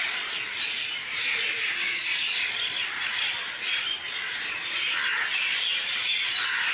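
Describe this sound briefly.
A dense, continuous chorus of many small birds chirping, a constant mass of short high chirps.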